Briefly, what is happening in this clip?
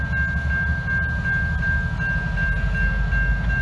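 Norfolk Southern freight train approaching a grade crossing behind its lead locomotive, EMD SD70ACe NS 911.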